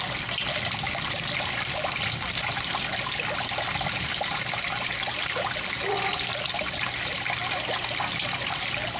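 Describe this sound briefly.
Water trickling steadily, with scattered small drips, under a constant high-pitched whine.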